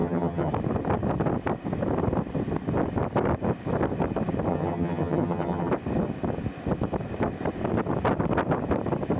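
Wind buffeting the microphone held out of a moving passenger train carriage's window, over the steady rumble of the carriage running along the track.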